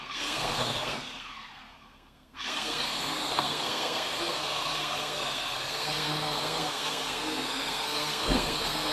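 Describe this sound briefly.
Small toy quadcopter's electric rotors whirring with a high, steady whine.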